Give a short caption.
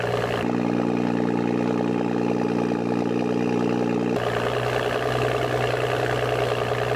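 BMW 135i's N55 turbocharged 3.0-litre inline-six idling through a BMW Performance exhaust with the optional Y-pipe. The idle note steps up and down several times.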